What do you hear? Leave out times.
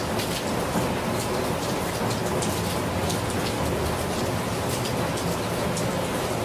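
Steady rain falling on foliage, an even hiss of drops.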